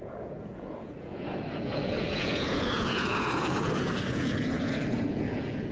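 Kawasaki T-4 jet trainer passing low overhead. The roar of its twin turbofans swells over a couple of seconds, is loudest in the middle with a high whine sweeping in pitch as it goes over, then fades.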